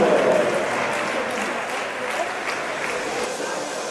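Audience applauding in a hall, loudest at the start and slowly easing off.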